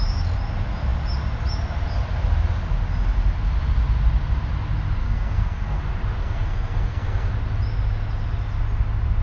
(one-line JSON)
{"title": "all the mornings of the ... - jul 9 2013 tuesday 07:03", "date": "2013-07-09 07:03:00", "latitude": "46.56", "longitude": "15.65", "altitude": "285", "timezone": "Europe/Ljubljana"}